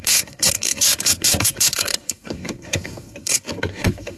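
Screwdriver tightening a screw into the plastic dashboard: a fast run of sharp clicks and scrapes that thins out after about two seconds into a few separate clicks.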